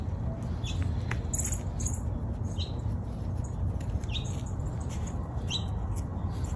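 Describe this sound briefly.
Small birds chirping, many short high chirps at irregular intervals over a low steady rumble.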